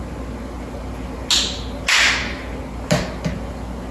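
A few sharp clicks and taps of makeup containers being handled as the moisturizer is picked up and opened, the loudest about two seconds in, over quiet room tone.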